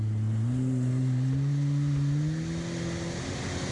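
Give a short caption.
Kawasaki STX-15F jet ski's four-stroke engine running under way.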